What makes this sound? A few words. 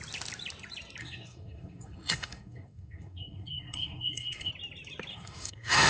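rifle shot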